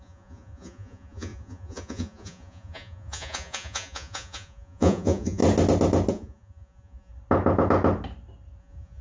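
A small generator carburetor body is rapped against the bench in three bursts of rapid knocks to shake the emulsion tube out. Before that come a few light clicks of a screwdriver working in the main-jet bore.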